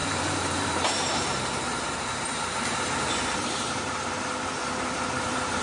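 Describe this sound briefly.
A truck-mounted crane's engine and hydraulics running steadily while it hoists a load.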